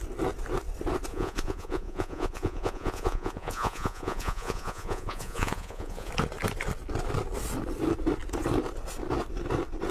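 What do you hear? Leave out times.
Close-miked crunching and chewing of a crumbly tartary-buckwheat snowflake crisp: a dense, continuous run of small crackles and crunches with short pauses.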